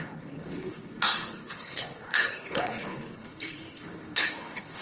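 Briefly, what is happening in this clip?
Metal cutlery clinking and scraping against a dinner plate while eating, in a series of sharp, irregular clinks.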